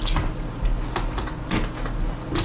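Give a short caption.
Metal chopsticks clicking and tapping against plastic takeout containers while picking up food.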